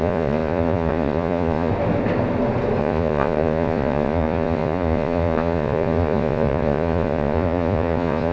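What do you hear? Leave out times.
Combine harvester running while it harvests standing corn, heard from inside the cab: a steady drone with a constant hum and a few faint ticks.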